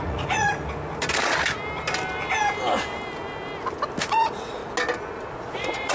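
Chickens clucking: a series of short pitched calls, with two louder harsh bursts about a second in and again near the end.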